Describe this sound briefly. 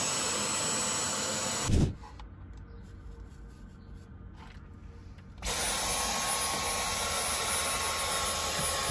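Dyson V10 cordless vacuum's motor running with a steady high whine while the vacuum works through a brush tool.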